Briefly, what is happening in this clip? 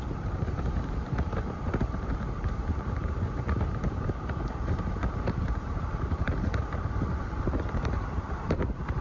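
Wind buffeting the microphone over the steady rumble of a long freight train of boxcars and autoracks rolling past.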